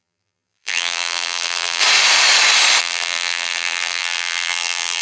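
Makita 9005B angle grinder switched on about half a second in, spinning up with a quick rising whine and running loud and steady at full speed, then switched off near the end and starting to wind down with a falling whine. This is the test run after fitting a new stator (field coil), and the motor runs.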